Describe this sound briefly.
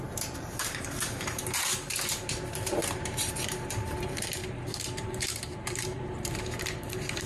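A metal spoon scraping and tapping as it spreads minced-meat lahmacun topping over thin dough on baking paper: a run of irregular clicks and scrapes over a steady low hum.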